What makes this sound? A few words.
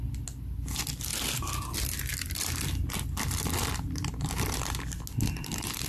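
plastic bag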